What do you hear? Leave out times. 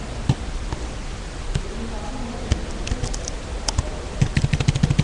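A few scattered clicks.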